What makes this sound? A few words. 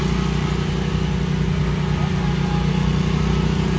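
mower engine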